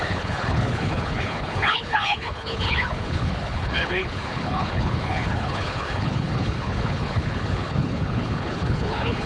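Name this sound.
wind noise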